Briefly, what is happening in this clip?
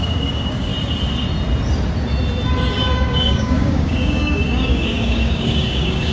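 Steady rumble of road traffic with several short horn toots.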